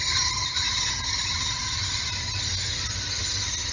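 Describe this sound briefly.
Double-deck TER Hauts-de-France multiple unit running slowly through the station with a high metallic squeal of several steady tones over a low rumble.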